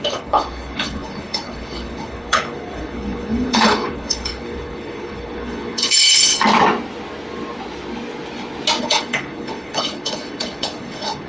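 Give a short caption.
A spoon scraping and clinking inside tin cans as condensed milk and cream are emptied into a pot: many light, irregular clicks.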